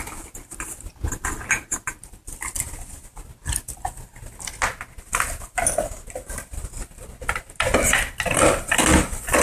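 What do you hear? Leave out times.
German shepherd sniffing and licking at close range.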